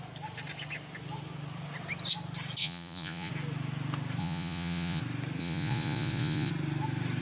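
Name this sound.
dry leaves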